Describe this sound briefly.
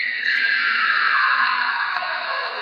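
Siemens shortwave receiver in SSB mode being slowly tuned past a signal with its fine-tuning knob.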